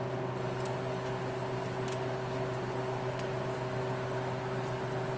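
Steady low electrical hum of an appliance running, with a few faint light clicks, likely from leaves and stems being handled.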